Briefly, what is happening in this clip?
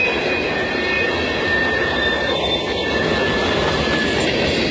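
Freight train of covered hopper cars rolling past close by: a steady rumble and clatter of wheels on rail, with thin, high metal squeals from the wheels that come and go several times.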